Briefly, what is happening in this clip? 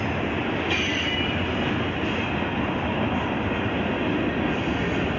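CSX freight train's open-top hopper cars rolling past close by: a steady, loud rumble of steel wheels on rail that neither builds nor fades.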